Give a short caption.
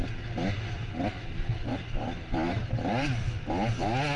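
Off-road dirt bike engine heard close up under race riding, its revs climbing and dropping again and again as the throttle is worked.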